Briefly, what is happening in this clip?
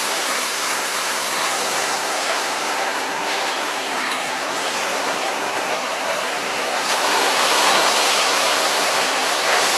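Ocean surf washing up on a sandy beach.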